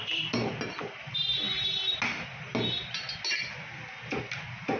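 A heavy butcher's knife chopping through goat ribs onto a wooden block, in a series of sharp, irregular strikes. A brief high ringing is heard about one and a half seconds in.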